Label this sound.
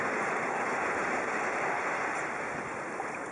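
river water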